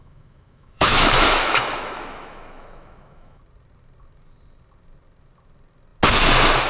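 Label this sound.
rifle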